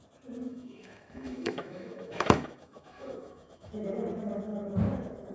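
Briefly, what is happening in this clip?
Graphite rubbing on notebook paper as a pencil circle is shaded and smudged, an uneven scratchy rubbing.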